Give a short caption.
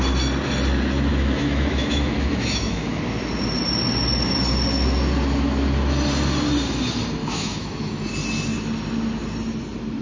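Diesel train running past, its engine loud and deep, heard in two separate shots.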